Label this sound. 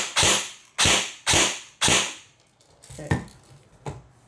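airsoft gun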